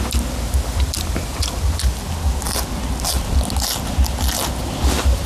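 Close-miked eating: a string of crisp crunching bites and chewing, a sharp crunch about every half second.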